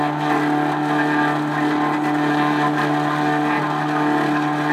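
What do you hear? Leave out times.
Posch Schalprofi 500 debarking machine running steadily, a constant drone with a strong low tone and a stack of higher overtones that hardly varies.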